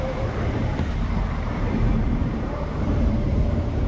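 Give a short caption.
Tour bus running down the road, a steady rumble of engine and road noise with wind, heard from the bus's upper deck.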